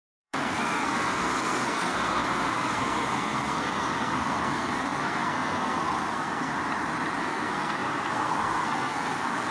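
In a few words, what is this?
traffic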